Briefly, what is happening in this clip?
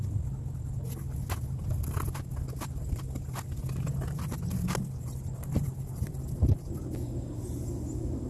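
Irregular knocks and taps of hand tools on a workbench: four sharp knocks among lighter clicks, over a low steady hum.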